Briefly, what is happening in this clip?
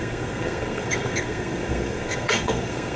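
SMC Laguna ceiling fan's small coil-reverse motor running steadily, a faint low whir.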